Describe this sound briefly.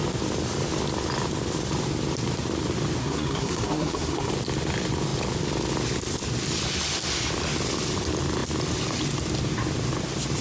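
Tabby kitten purring softly and steadily, close up, while being stroked.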